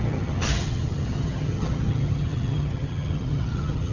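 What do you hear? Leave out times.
Road traffic of minibus taxis, trucks and motorcycles with a steady low engine rumble.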